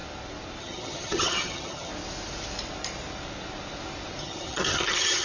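Ultrasonic lace sewing machine running with a steady hum, with metallic clinks: one about one and a half seconds in and two louder ones close together near the end.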